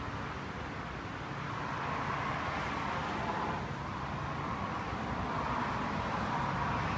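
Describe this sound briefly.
Road traffic.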